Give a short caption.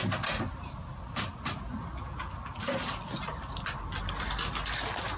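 Cats eating from bowls on a tiled floor: scattered irregular clicks and light knocks.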